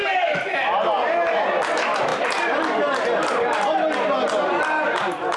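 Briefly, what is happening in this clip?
Several voices talking and calling over one another, loud and close.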